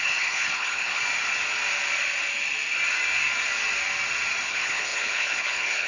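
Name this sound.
tool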